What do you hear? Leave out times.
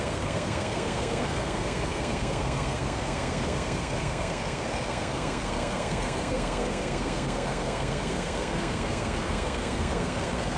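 Spring water rushing and splashing over rocks in a small stream, a steady, even rush.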